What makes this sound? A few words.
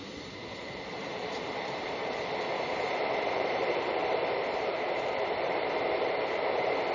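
train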